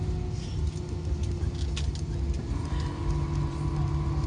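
Airbus A320 cabin noise while the airliner rolls out on the runway after landing: a steady low rumble of engines and wheels with several steady hums. A brief click comes about two seconds in, and a higher steady tone joins shortly after.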